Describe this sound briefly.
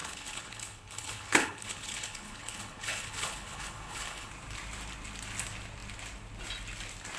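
Clear plastic bags and foam packing wrap crinkling and rustling in irregular handling as stool parts are unwrapped.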